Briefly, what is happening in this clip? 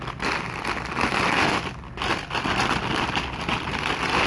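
Clear plastic polybag and plastic courier mailer crinkling as a pair of jeans is unwrapped, in irregular bursts of rustling with brief pauses.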